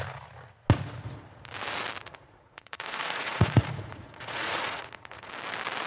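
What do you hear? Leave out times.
A 5-inch aerial fireworks shell going off.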